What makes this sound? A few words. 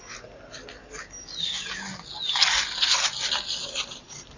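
monkey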